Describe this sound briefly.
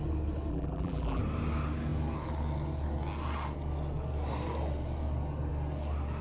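A steady low droning rumble.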